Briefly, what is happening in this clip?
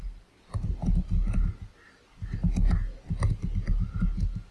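Computer keyboard being typed on: runs of quick keystroke clicks with a dull low thud under them, broken by three short pauses.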